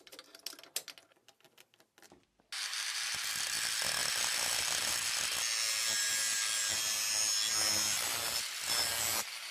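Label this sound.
power tool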